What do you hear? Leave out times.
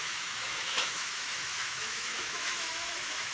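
Vegetables and minced pork sizzling in a hot wok while a metal spatula stirs and tosses them, with a steady hiss and a few sharp clinks of the spatula on the pan.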